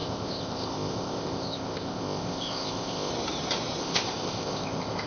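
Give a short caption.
Outdoor ambience with small birds chirping over and over in short quick notes and a faint steady high insect buzz.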